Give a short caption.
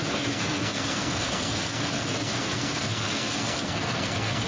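Narrow-gauge steam locomotive under way, heard from aboard the engine: a steady, loud mix of rapid exhaust beats and running-gear clatter.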